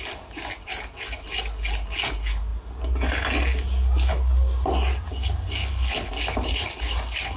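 A metal fork stirring and scraping egg into flour in a ceramic bowl, with faint quick strokes about three a second and one sharper clink of fork on bowl about five seconds in. This is the egg being worked into the flour, the first stage of a frying batter.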